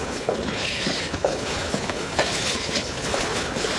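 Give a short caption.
Quick footsteps on a stone mosaic floor in a large, echoing hall, with irregular sharp steps and knocks throughout.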